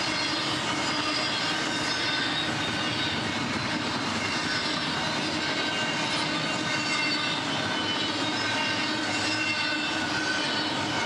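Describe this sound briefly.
Freight train of double-stack container well cars and trailer-carrying flatcars rolling past at steady speed, with a continuous rumble of steel wheels on rail. Thin high-pitched squealing tones from the wheels come and go over the rumble.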